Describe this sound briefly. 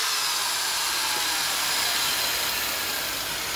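Electric angle grinder switched off after deburring weld spots on a sheet-metal threshing-machine cover.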